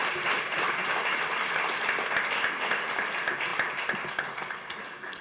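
Audience applauding, a dense run of many hands clapping that tapers off near the end.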